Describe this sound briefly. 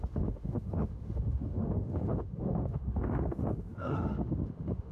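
Footsteps on wood-chip mulch and loose piled dirt.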